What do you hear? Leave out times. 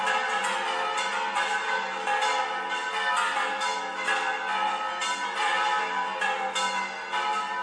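A festive peal of the several church bells in the bell tower of the Mezquita-Catedral de Córdoba: many bells struck in quick, irregular succession, their tones ringing on and overlapping, with a steady low hum from the largest bell underneath.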